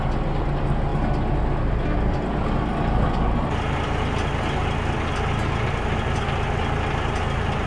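Diesel engine of a DAF XF truck idling steadily, heard close up. It grows louder and brighter about three seconds in.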